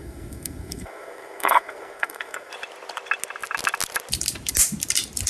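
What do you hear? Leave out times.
Clear plastic shrink-wrap being torn and peeled off a deck of cards, crinkling and crackling in fits, with a few sharp snaps along the way.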